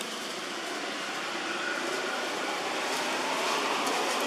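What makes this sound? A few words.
vehicle engine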